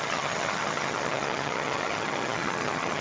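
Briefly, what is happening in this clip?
Steady hum and hiss of idling truck machinery, with a faint low drone underneath.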